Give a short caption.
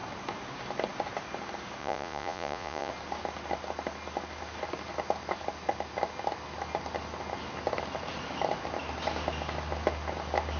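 Irregular crackling and popping from a small transformer submerged in water, its shorted, overloaded windings heating the water around them, over a low electrical hum.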